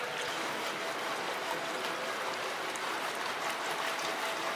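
Water running down a gem-mining sluice while a wooden screen box of gravel and gemstones is shaken in it, the stones rattling with many small clicks.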